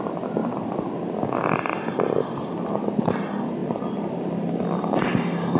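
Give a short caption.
Crickets trilling.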